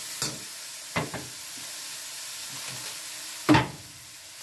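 Crabs frying in a steel wok with a steady sizzle, stirred with a metal ladle that knocks against the wok a few times, the loudest knock about three and a half seconds in. After it the sizzle is a little quieter.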